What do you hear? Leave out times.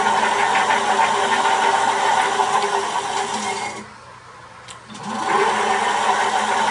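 E-bike electric drive motor spinning the wheel with no load, a whirring whine.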